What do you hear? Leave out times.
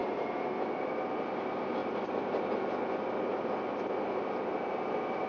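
Diesel railcar running, heard from inside the car.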